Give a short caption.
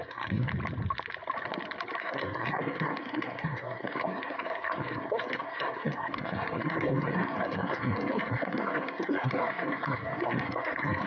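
Water sloshing and gurgling, uneven and continuous.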